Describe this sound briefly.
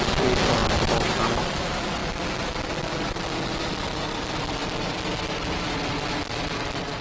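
Falcon 9 first stage's nine Merlin 1D rocket engines at liftoff.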